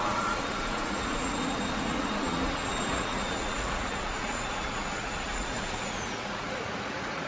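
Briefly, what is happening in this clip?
Loud, drawn-out groaning drone of unknown origin, of the kind posted as mysterious 'strange sky sounds', heard as a steady rumbling hiss.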